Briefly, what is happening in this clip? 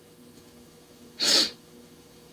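Scissors cutting through thick dreadlocks in a few separate bouts.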